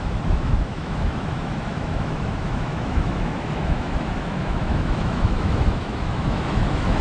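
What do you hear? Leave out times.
Sea swell surging and breaking white over rocks, with wind buffeting the microphone in a steady low rumble.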